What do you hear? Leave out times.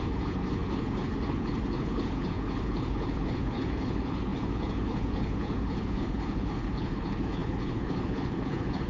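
Diesel locomotive engine idling steadily, a continuous heavy rumble that holds even throughout.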